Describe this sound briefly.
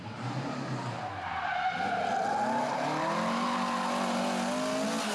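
Rally car engine at full throttle, revving hard and dropping back with each gear change.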